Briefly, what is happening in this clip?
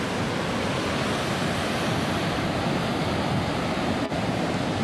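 Rough ocean surf breaking on a sandy beach at high tide: a steady, unbroken rushing wash of many waves, with wind.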